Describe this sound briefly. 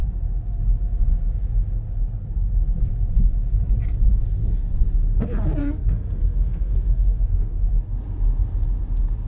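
Low, steady rumble of a car driving, heard from inside the cabin.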